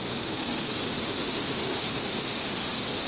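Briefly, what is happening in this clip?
Small engines of several riding lawn mowers running together, a steady, loud din in which no single engine or event stands out.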